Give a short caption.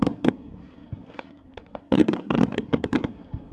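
Fireworks display: fan-shaped volleys of fireworks fired from ground level.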